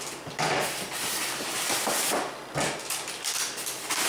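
Box cutter scraping and slicing along the tape sealing a styrofoam shipping box, a rough rasping stretch followed by several sharp clicks and a louder crack near the end.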